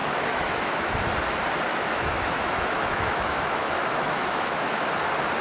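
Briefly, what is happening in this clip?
Steady hiss of background noise, an even rushing sound with no change through the whole stretch, the same hiss that lies under the narration around it.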